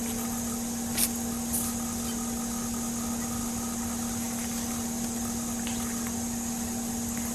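Steady electrical hum with hiss, and two faint clicks about a second in.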